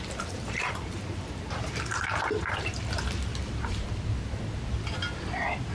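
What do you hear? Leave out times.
Water pouring from a plastic watering can onto potted houseplants and into their soil.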